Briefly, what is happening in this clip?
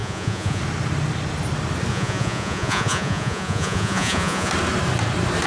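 Steady low rumble of street traffic, with a knife working through pineapple rind and flesh.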